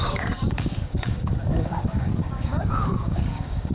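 Indistinct voices over a continuous, uneven low rumble, with a few faint clicks.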